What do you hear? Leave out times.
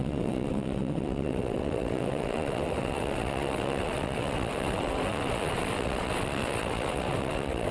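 Car engine pulling hard on a race circuit, heard from a camera mounted outside the car, mixed with heavy wind and road noise.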